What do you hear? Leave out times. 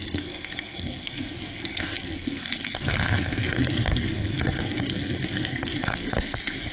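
Underwater scuba breathing.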